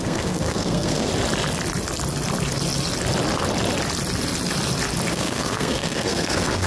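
Water spraying steadily onto cucumber vines, leaves and wooden trellis stakes: a continuous hiss with many small drops pattering, as the plants are watered.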